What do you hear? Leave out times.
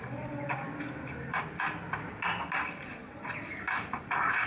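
Metal spatula scraping and knocking against a kadai while stirring frying masala paste.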